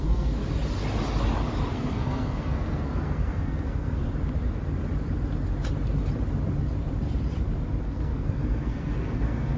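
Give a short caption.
A car driving slowly, with a steady low rumble of engine and road noise.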